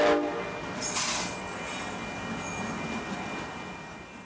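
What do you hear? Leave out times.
Nathan Airchime K5LLA five-chime locomotive air horn sounding a series of blasts.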